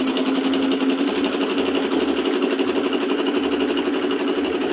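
Home sewing machine running at a steady speed, its needle going up and down in rapid, even strokes while zigzag stitching.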